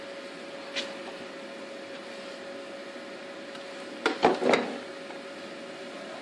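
Kitchen items being handled while tidying the counter: a single click about a second in, then a quick clatter of three knocks a little after four seconds, over a steady appliance-like hum with a faint steady tone.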